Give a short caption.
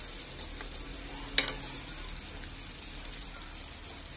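Semolina patties shallow-frying in hot oil, a steady fine sizzle. A few sharp clicks of a metal spoon against the pan as the patties are turned.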